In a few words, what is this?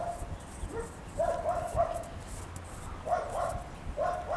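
dog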